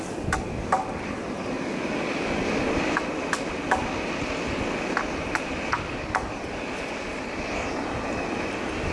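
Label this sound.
hammer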